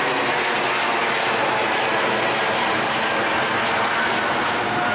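Boeing 777's twin jet engines at climb power as it passes overhead just after takeoff: a loud, steady roar with faint whining tones that slide slightly lower in pitch.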